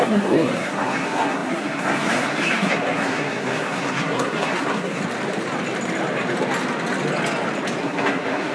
Making a short walk on one of the main square of Malmö, sound of the restaurants, during a very shiny day off.
Malmö, Sweden